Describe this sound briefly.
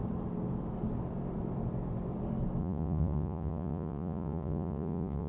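Car driving at about 50 mph, heard from inside the cabin.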